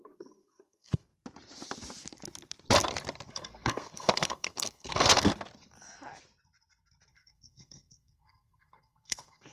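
Close handling noise of plastic toys and the recording phone: sharp clicks and knocks with rustling and rubbing, loudest in a burst of scraping and knocking in the middle, then quieter with one more sharp click near the end.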